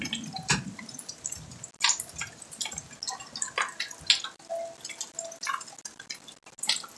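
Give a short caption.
Rain dripping in irregular ticks and taps.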